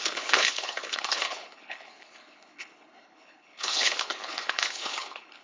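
Plastic bag of shredded mozzarella crinkling as cheese is shaken and pulled out of it, in two bursts of about a second and a half each.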